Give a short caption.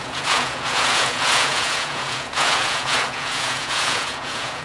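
Thunderstorm rain and gusting wind.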